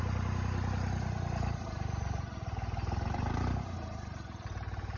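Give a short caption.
A motor running steadily with a low hum.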